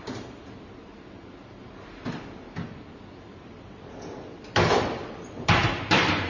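Kitchen cabinet doors banging shut: a few light knocks, then three loud bangs near the end, the last two close together.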